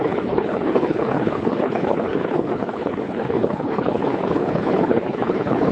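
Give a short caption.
Mondial 40 cm eight-blade fan running steadily at medium speed, a constant rush of air from the blades.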